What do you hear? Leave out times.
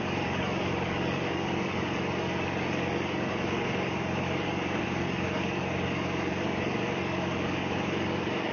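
A motor or small engine running steadily with a constant hum.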